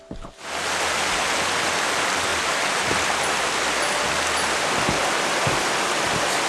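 Mountain stream rushing over rocks, a steady wash of water that starts about half a second in and cuts off just before the end, with a few faint knocks in it.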